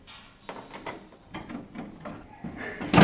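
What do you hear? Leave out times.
Screwdriver working the screws of a Canon iR 2202 copier's side cover and the cover panel being pulled off and handled.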